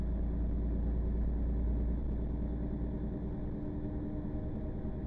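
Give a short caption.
Mercedes-Benz Citaro Facelift city bus engine running under load as the bus drives.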